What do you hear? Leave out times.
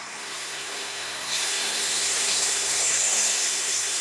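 Plunge-cut track saw on a guide rail, connected to a dust extractor, ripping through a wooden board.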